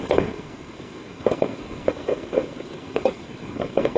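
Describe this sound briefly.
Gloved hands handling and rubbing a brass bowl, a soft irregular rubbing with scattered light clicks and taps of the metal.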